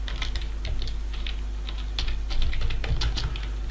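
Typing on a computer keyboard: a run of quick, irregular keystroke clicks.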